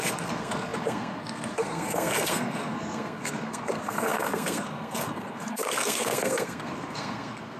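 Nerf Elite Dart Rover, a plastic push sweeper, rolled over asphalt through a mix of foam darts and Rival balls: a plastic clatter and crunch that comes in several bursts with sharp clicks as the tines catch the ammo. The mixed ammo jams its pockets.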